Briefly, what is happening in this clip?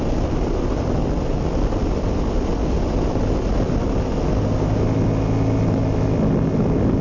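Royal Enfield Himalayan 450's single-cylinder engine running steadily at highway speed, with a constant rush of wind noise.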